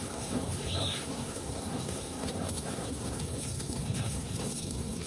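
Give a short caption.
Kitchen tap running steadily into a stainless-steel sink as a gutted fish is rinsed under the stream.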